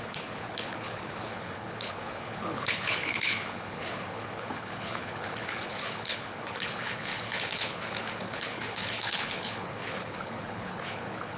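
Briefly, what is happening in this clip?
Spoons tapping and scraping against plates and bowls while eating: scattered small clicks over a steady low room hum.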